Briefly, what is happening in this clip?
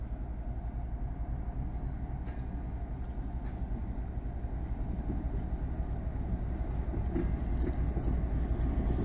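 A WDG4G freight locomotive's EMD two-stroke V16 diesel engine running as the locomotive hauls a train of wagons past. Its deep rumble grows steadily louder as it draws close, with a few sharp clicks.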